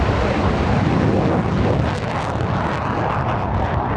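Dassault Mirage 2000 jet fighter's single afterburning turbofan roaring loud and steady at full afterburner as it lifts off, with a sharp crackle from about two seconds in.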